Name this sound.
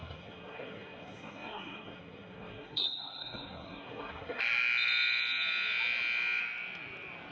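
buzzer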